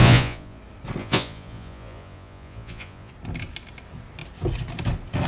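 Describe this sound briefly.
Cordless drill driving a TNT Tooling WSX wire stripper as Romex wire is stripped of its insulation.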